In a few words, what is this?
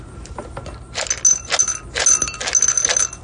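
cat food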